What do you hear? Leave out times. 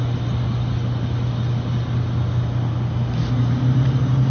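Steady low rumble of outdoor background noise, like distant traffic or machinery.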